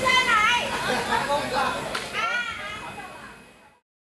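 A group of people's voices talking and calling out over one another, fading out toward the end.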